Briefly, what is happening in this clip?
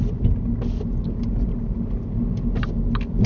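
Inside a moving car, the engine and road rumble run steadily.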